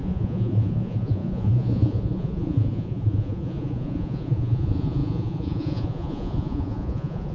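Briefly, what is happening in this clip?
City street traffic: a steady low rumble of car and motorcycle engines.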